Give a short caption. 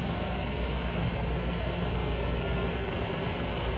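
Steady drone of vehicle engines idling.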